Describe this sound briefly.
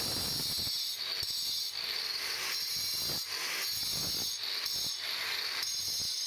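Handheld electric marble cutter with a diamond blade cutting and shaping marble: a steady high-pitched whine that swells again and again as the stone is pressed into the blade.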